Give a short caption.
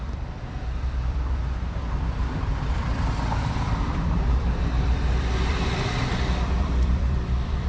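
A cat meowing several times in drawn-out calls, the last with a wavering pitch, over a steady low rumble.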